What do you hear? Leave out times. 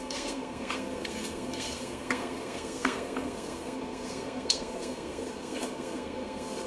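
Kitchen clatter: scattered clinks and knocks of dishes, pots or utensils being handled.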